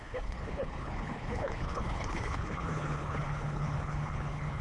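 Small waves washing on a sandy shore, a steady hiss, with short repeated chirps during the first two seconds and a steady low hum coming in about three seconds in.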